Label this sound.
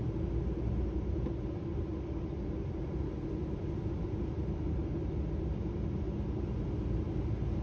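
truck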